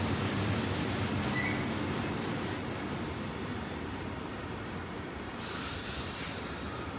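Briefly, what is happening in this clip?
Freight train of tank wagons behind a Newag Griffin E4DCUd electric locomotive rolling past.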